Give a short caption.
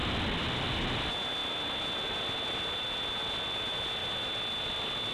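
Loud, steady hiss with a steady high whine over it, the onboard audio of a small FPV aircraft in flight.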